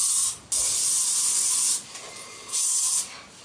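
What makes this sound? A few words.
aerosol spray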